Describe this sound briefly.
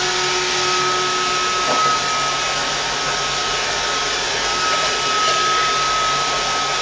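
iRobot Roomba robot vacuum running on a tile floor: a steady whirring hum with a high whine held throughout, and a few light knocks along the way.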